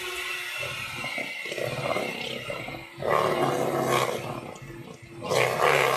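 Electric hand mixer running with its beaters in wet cake batter, a steady motor hum with two louder stretches of rushing noise about three and a half and five and a half seconds in as the beaters churn the batter, just after the liquid has been added.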